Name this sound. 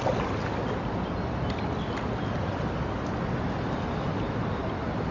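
river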